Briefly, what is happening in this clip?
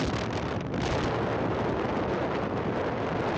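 Loud, steady wind noise buffeting the microphone while travelling at road speed, with the rushing noise of a moving vehicle underneath.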